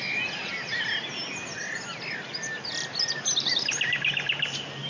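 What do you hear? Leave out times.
Several songbirds singing at once: overlapping songs with trills and fast runs of repeated high notes, a few phrases standing out louder than the rest.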